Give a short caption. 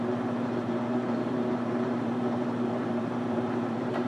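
Precision Matthews 12x36 metal lathe running steadily at 90 RPM, its motor and gear drive humming with several steady tones. The parting tool is under power feed at 1 thou per revolution into a 3-inch 8620 steel bar.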